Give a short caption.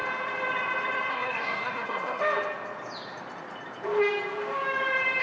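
Ram's-horn shofar sounding long, sustained blasts over a steady background of noise.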